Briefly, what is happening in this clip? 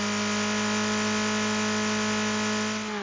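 Simulated car engine sound from an engine-management training simulator, revving up as the throttle is opened, holding at raised revs.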